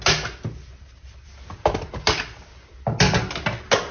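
Cardboard honor boxes handled by hand: a string of knocks, taps and rustles, with a loud knock just after the start and busier clusters about two seconds in and from about three seconds in.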